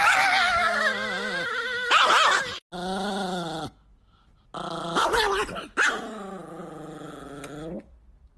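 Chihuahua growling and snarling in wavering, rising-and-falling bouts. It cuts off about two and a half seconds in and starts again twice, ending well before the close.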